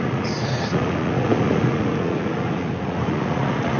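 Steady background rumble and hiss of vehicle noise, with a short high hiss about half a second in.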